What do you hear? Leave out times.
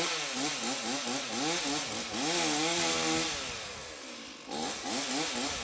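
Chainsaw cutting into a standing tree trunk.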